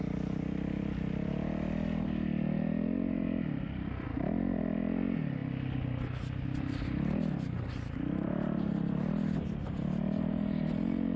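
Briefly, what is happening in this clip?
Dirt bike engine heard from a helmet camera while riding a motocross track, revving up and falling back over and over as the rider works through the throttle and gears.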